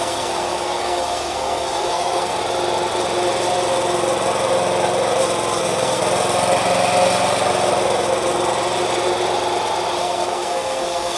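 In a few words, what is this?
lawn mower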